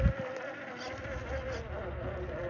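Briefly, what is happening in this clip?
Electric RC rock crawler's motor and geared drivetrain whining at crawl speed, its pitch gliding up and down as the throttle is fed in and eased off.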